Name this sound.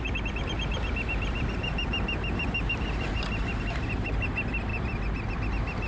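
fishing reel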